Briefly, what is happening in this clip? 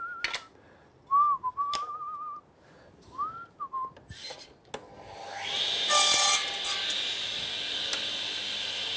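A person whistling a few short notes that rise and fall.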